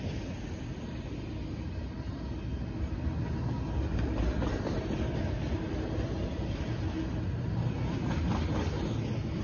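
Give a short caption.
Double-stack intermodal well cars rolling past.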